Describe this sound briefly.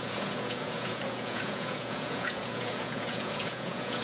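Early-1980s Montgomery Ward top-load washer agitating a wash load: water and clothes sloshing and churning around the agitator over the steady hum of the motor and transmission.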